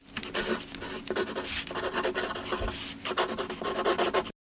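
Pen scratching across paper in quick strokes, as in writing a signature. It stops abruptly about four seconds in.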